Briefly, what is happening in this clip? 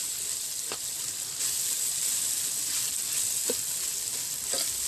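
Sliced onions frying and sizzling in coconut oil in a metal pot, with a metal spoon scraping and clicking against the pot as they are stirred; the onions are nearly sautéed soft.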